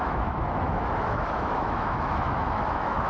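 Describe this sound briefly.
Motorway traffic.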